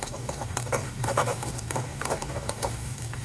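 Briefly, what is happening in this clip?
A steady low hum with many scattered light clicks and rustles over it.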